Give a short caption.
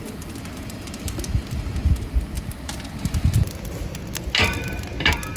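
Sliced potatoes sizzling as they fry in hot vegetable oil in a steel pot.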